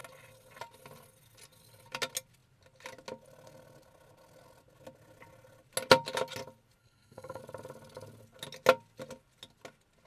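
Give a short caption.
Irregular clicks, knocks and scrapes of the rusty steel and cast-iron parts of an old Venusberg breast drill being picked up, turned over and set down in a plastic tub.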